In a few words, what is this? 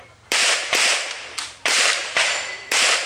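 gunshot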